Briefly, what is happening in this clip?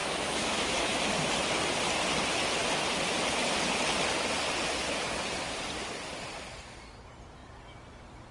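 Birds chirping over a quiet outdoor background.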